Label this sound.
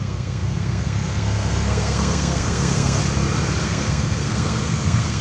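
traffic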